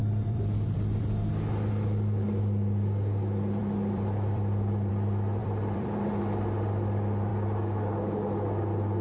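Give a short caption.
Airliner cabin noise during landing: the engines' steady low drone as the plane comes down and rolls out on the runway.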